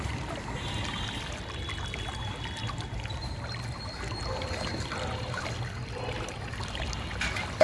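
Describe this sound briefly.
Water trickling and pouring in stainless steel vessels, with occasional sharp clanks of steel pots and bowls set down or knocked together.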